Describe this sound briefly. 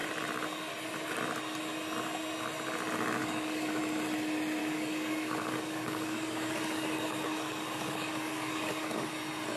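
Electric hand mixer running at a steady pitch, its beaters whipping butter cake batter in a stainless steel bowl.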